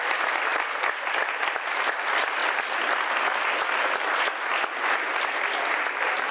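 Audience applause: loud, dense, steady clapping that goes on without a break.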